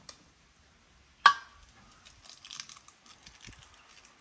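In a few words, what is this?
salt mixing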